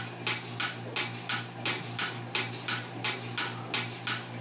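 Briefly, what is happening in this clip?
Simple Pulse goat milking machine running while milking.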